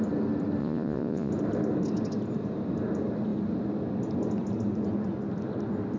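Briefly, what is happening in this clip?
A steady low motor drone with a constant pitch throughout.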